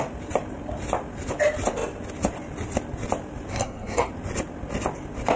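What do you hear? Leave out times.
Kitchen knife dicing an onion on a cutting board.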